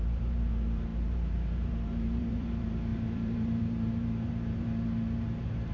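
Diesel engine of a yellow farm wheel loader running steadily as the machine drives away; the engine note firms up slightly about two seconds in.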